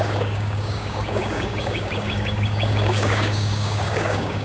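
Shallow stream water running with a steady low rumble. A little over a second in, a quick run of about a dozen high ticks lasts about a second and a half.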